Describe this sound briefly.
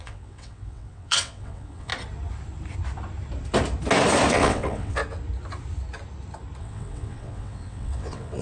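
Scattered clicks, knocks and clinks of metal parts being handled on a miter saw as its blade is swapped for an abrasive cut-off disc.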